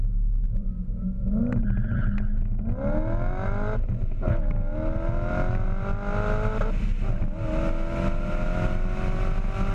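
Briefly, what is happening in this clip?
V8-swapped Porsche 944 heard from inside the cabin at full-throttle acceleration in a drag race. The engine note climbs in pitch through the gears.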